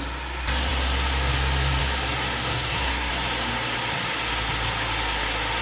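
Steady low machine hum with a hiss over it, which comes in suddenly under a second in and holds steady.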